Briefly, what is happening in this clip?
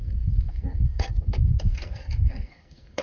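Wind buffeting the microphone in gusts.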